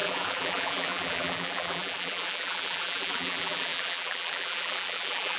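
Indian Falls, a waterfall pouring over a rock ledge into the pool below, making a steady rush of falling water.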